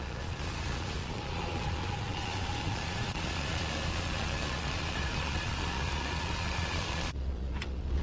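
A vehicle engine running steadily, a low hum under a broad hiss. About seven seconds in, the hiss drops away suddenly and a few sharp clicks follow.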